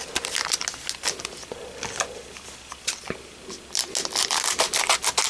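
Foil trading-card booster pack wrapper crinkling as it is handled and torn open. The crackles are scattered at first, then come thick and fast from about three and a half seconds in.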